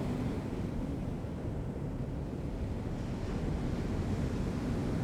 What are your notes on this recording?
incoming tide ... in the lee of a wall ... blowing a hooley ... lavalier mics clipped to a bag ...